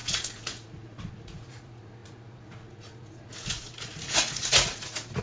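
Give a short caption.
Foil trading-card pack wrappers (Optic basketball packs) crinkling and tearing as they are ripped open.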